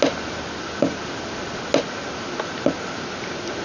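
Marker tip clicking against a whiteboard as strokes of Roman numerals are drawn: five short, sharp clicks, roughly one a second.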